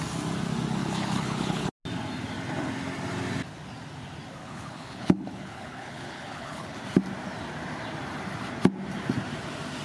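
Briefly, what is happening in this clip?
Cleaver cutting pumpkin on a wooden chopping board.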